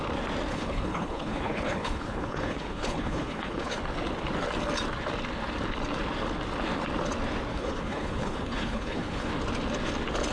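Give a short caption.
Mountain bike riding over a dirt trail: steady tyre and rolling noise with frequent sharp knocks and rattles as it hits bumps.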